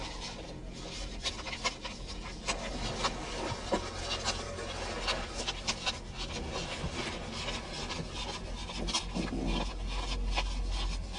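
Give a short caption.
Clothing fabric rubbing and rustling against a hidden body-worn microphone, with paper banknotes being handled, giving many short crisp clicks and flicks.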